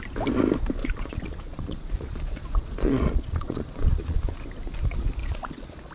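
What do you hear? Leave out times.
Water splashing and lapping around a float tube as the angler's swim fins paddle it along.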